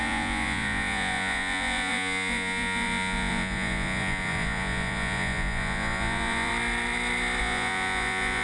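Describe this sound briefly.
Onboard sound of a Triumph 675 three-cylinder sport bike at race pace: the engine pitch climbs on long pulls and falls back several times as it slows for corners, under steady wind rush on the microphone.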